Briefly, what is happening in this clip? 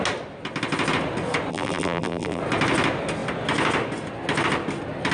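Two flat metal spatulas rapidly chopping and scraping rolled ice cream on a stainless steel cold plate. They make quick runs of metallic clatter with short pauses between.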